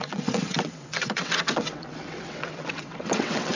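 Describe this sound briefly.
Knocks and bumps of a plastic fuel tank and gear being packed into a car boot.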